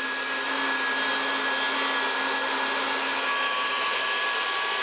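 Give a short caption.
Personal bullet-style blender running steadily with a loud, even motor whine, blending a liquid chocolate and milk mixture.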